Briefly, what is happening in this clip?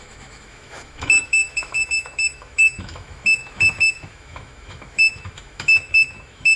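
Green cross-line laser level beeping in quick, irregular runs of short high beeps, the warning such levels give when tilted out of their self-levelling range.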